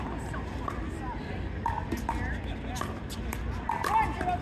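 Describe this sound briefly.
Pickleball paddles striking a plastic ball during a rally: a long series of sharp pops, some loud and some faint, with voices in the background.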